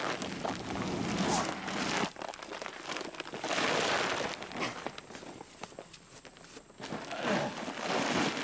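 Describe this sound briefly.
Large paper sacks of deer corn rustling and crinkling while a man carries three of them, one held in his teeth, with footsteps through grass.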